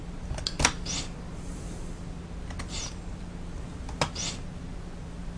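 Computer keyboard keys tapped a few times, short sharp clicks in three small groups about a second or two apart.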